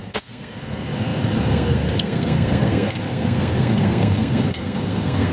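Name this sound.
spanner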